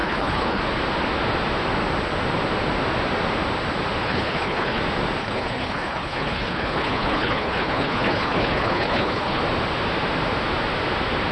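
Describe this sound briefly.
Steady rush of airflow over the onboard camera of a large-scale model aircraft in flight, swelling and easing a little as it banks, with a faint steady whine underneath.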